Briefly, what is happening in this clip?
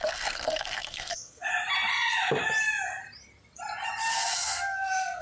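A rooster crowing.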